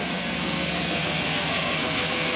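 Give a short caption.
A 5.7-liter V8 running at idle through a catless 3-inch straight-pipe exhaust with a Magnaflow muffler, a steady, even engine note.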